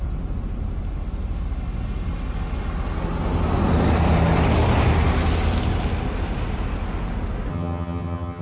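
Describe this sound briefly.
A vehicle passing.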